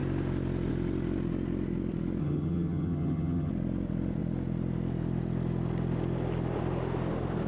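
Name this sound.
motorcycle engine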